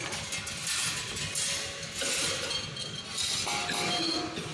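Pneumatic wire mesh welding machine running: irregular metallic clinks and clanks mixed with short hissing bursts as the welding heads cycle, the sharpest clank near the end.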